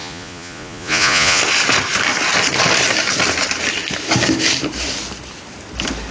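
Sheets of printed paper rustling and crackling faintly as a page is turned and pressed flat by hand, for about four seconds starting a second in.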